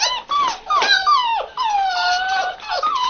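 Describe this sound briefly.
Litter of seven-week-old chocolate Labrador Retriever puppies whining together, a chorus of overlapping high whines, many falling in pitch.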